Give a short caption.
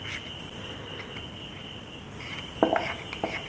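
Crickets chirring steadily in the background.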